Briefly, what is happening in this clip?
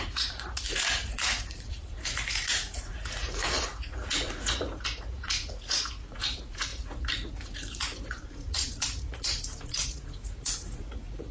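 Close-miked eating of fried crab: shells and legs cracked apart by hand and teeth, with wet chewing and biting.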